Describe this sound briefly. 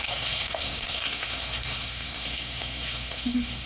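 Cocktail sausages sizzling in a frying pan.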